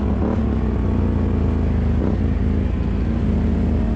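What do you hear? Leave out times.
ATV engine running under way on a dirt trail, its revs rising and falling with the throttle, with occasional knocks and clatter from the bumps.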